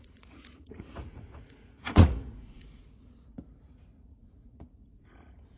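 One loud, sharp thunk about two seconds in. It is followed by a few faint clicks as the buttons on a Fisher & Paykel dishwasher drawer's stainless control panel are pressed to start a wash.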